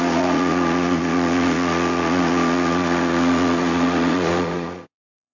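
Single Tohatsu 9.8 hp outboard motor running steadily with the boat under way, mixed with the rush of wind and water. It cuts off suddenly about five seconds in.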